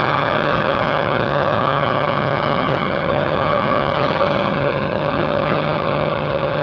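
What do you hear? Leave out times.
Articulated two-section tracked all-terrain vehicle driving slowly: steady engine and track noise with a high, slightly wavering whine running through it.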